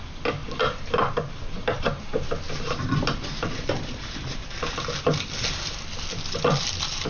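Statue packaging being handled: a run of rustling, scraping and clicks as packing pieces are pulled and pushed about, with the rustling densest in the second half.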